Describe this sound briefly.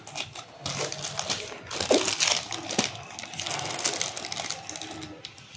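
Clear plastic accessory bag crinkling as it is handled, with small knocks and rustles from the headphones being moved.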